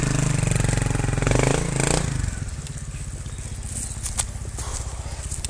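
Trials motorcycle engine revving for about two seconds, then running quieter with a steady low pulse, and a few sharp clicks near the end.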